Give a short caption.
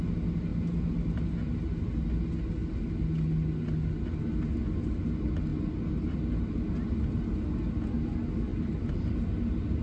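Cabin noise inside a Boeing 737-800 taxiing: a steady low rumble from its CFM56-7B engines at taxi power and the rolling airframe.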